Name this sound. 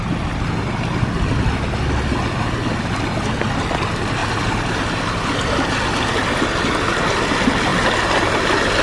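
flowing water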